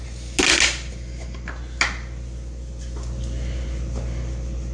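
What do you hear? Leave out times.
Kitchen handling noises while sugar is measured out.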